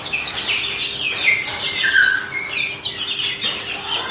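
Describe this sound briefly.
A flock of young chickens, Australorps among them, peeping constantly with many short high chirps, with a few lower clucks now and then.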